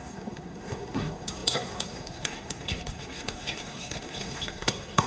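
A metal spoon stirring liquid marinade in a glass mixing bowl, with scattered light clinks of spoon on glass.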